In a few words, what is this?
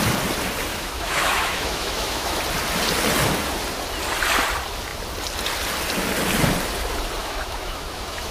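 ocean waves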